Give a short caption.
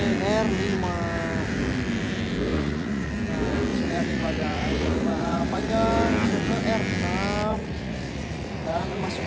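Several small-capacity racing scooters, 113–150 cc, running hard around a track. Their engine pitch climbs again and again as they accelerate out of the corners, with several bikes overlapping.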